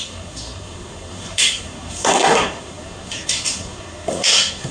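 Several sharp clicks and knocks from a person moving about a small room, with a short scuffing sound about two seconds in.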